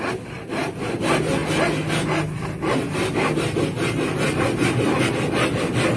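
Handsaw cutting plywood formwork in quick, even back-and-forth strokes, about four or five a second.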